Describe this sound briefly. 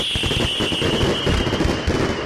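Fireworks going off.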